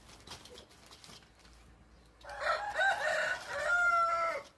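A rooster crowing once, a call a little over two seconds long beginning about halfway through: a few broken notes, then a long held note that cuts off. Faint clicks and rustling come before it.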